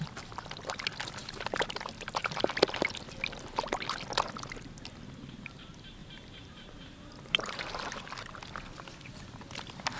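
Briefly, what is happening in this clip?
Water sloshing and splashing in a plastic basin as live catfish thrash and hands move them about, in irregular bursts.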